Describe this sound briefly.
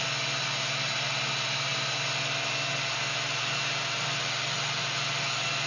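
Benchtop bandsaw's motor running steadily with a constant whine while a slab of knife-handle material is worked at the blade.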